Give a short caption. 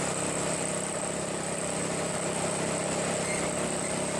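Tecumseh single-cylinder engine of a Craftsman 522 two-stage snowblower running steadily, now that its carburetor has been cleaned.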